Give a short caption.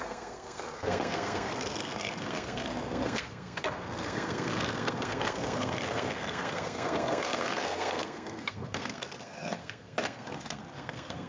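Skateboard wheels rolling on concrete, broken by many sharp clacks of the board popping and landing, across a string of separate clips.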